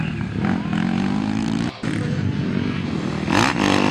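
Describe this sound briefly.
Motocross dirt bike engines revving, their pitch rising and falling repeatedly as the throttle is opened and closed.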